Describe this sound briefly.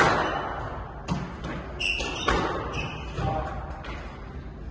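Squash rally.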